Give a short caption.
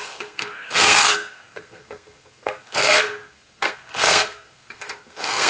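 Cordless Makita drill spinning a deburring bit briefly in one small hole after another in a metal amplifier chassis, shaving the burrs off the hole edges. It comes as about seven short whirring, scraping bursts with pauses between them.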